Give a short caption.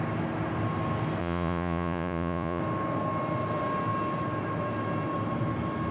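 Jet airliner engines running as the planes land and taxi: a steady rushing noise that swells and eases.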